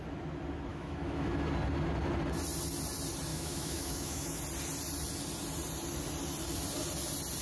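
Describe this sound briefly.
Automotive paint spray gun hissing as it sprays clearcoat, in long passes broken by a few short pauses when the trigger is let go, over a steady low hum.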